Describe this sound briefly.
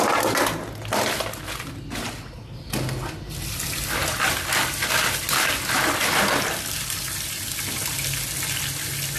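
Tap water running over a colander of oysters while hands rub and turn them, the rough shells clattering and scraping against each other.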